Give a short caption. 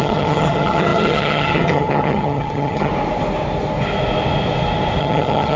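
Kawasaki Nippon Sharyo C751B metro train running on rails, heard from inside the carriage: steady wheel and rail rumble under a traction motor whine that holds a level pitch.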